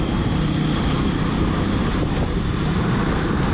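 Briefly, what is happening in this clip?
Suzuki Smash 115's single-cylinder four-stroke engine running steadily as the motorcycle is ridden along the road, under a steady rush of wind and road noise.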